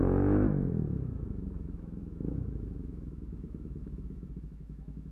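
Motorcycle engine revved hard with rising revs as it pulls away for a wheelie. It then fades steadily as the bike rides off, with a brief surge about two seconds in.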